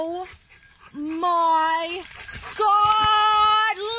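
Three long drawn-out vocal calls. The first falls in pitch, and the next two are each held on one note for about a second.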